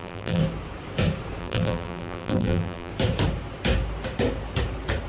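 A reflective football being tapped along a hard floor, making a run of dull thuds about two a second, unevenly spaced and sometimes in quick pairs.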